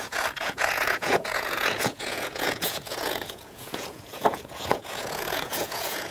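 Scissors cutting through thin card: a quick run of short snips, with the card rustling as it is turned in the hand.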